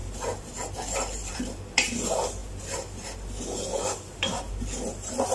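Wooden spoon stirring dry flour in a pot on the stove, making repeated soft scraping strokes, with one sharper click about one and a half seconds in. The flour is being toasted dry, stirred constantly until it browns.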